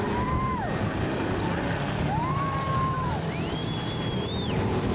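Dirt-track bomber-class stock cars racing past, their engines running together as a loud, steady din. Over it come three long, shrill cries from the crowd, the last and highest about four seconds in.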